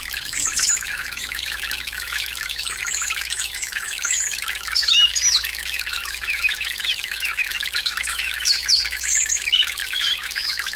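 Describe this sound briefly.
Water from a small three-tier solar cascade fountain trickling from its spouts into the bowls below: a steady high trickle with many small drips and plinks, a few of them louder.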